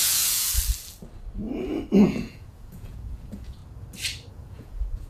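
Garden hose spray nozzle opened, a hard jet of water hissing for about a second before it shuts off. Fainter short sounds follow.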